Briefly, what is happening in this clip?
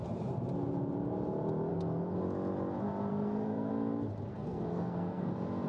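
A Volkswagen Golf R's turbocharged 2.0-litre four-cylinder engine running hard at track speed, heard from inside the cabin. Its pitch steps up and down a few times as the revs change.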